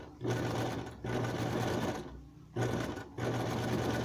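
Electric household sewing machine running a zigzag stitch in short runs, its motor starting and stopping four or five times under the foot pedal, with the longest pause about two and a half seconds in.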